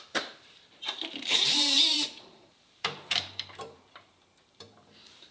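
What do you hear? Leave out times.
Aluminium plugs being pressed into holes in an aluminium block with a shop press.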